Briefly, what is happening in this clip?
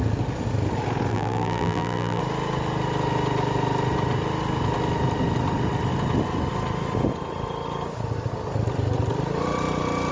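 Engine of a vehicle driving along a road, running steadily with its pitch stepping down and back up several times.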